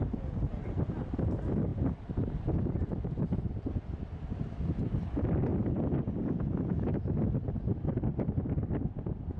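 Wind buffeting the microphone: a loud, gusting low rumble that rises and falls.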